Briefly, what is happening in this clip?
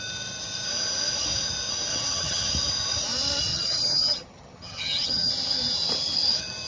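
RC rock crawler's 2500kv brushless motor and geared drivetrain whining at a high pitch under load as it crawls.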